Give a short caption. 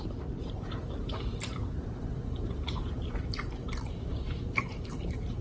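Close-miked biting and chewing of a fried chicken wing.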